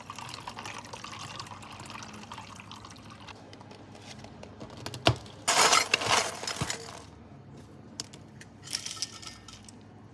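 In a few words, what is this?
liquid pouring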